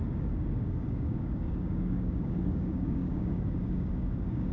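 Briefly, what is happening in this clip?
Steady cabin noise of a Boeing 757-300 on final approach, heard from a window seat over the wing: a loud, even rush of airflow and engine noise.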